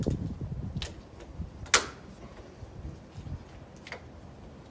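A few sharp clicks and knocks from hands working at the corner of an aluminum sliding glass door panel's frame: a low knock at the start, a click about a second in, a loud sharp click just before two seconds, and a faint one near four seconds.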